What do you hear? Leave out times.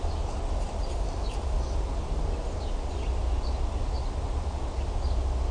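Small birds chirping: short, high calls scattered throughout, over a steady low rumble.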